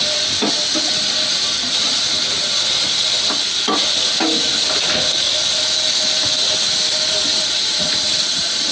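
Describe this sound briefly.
A dog gnawing on a ham bone.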